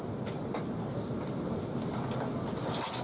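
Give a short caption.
Airbus A350 cabin at the gate: a steady low hum from the aircraft, with passengers' voices in the background and scattered clicks and knocks.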